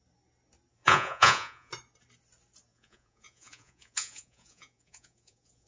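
Two sharp clinks of a small ceramic bowl knocking on hard surfaces, a little over half a second in. Then soft, crisp crackling and rustling as a romaine lettuce leaf is folded around ground beef by hand, with one sharper crack partway through.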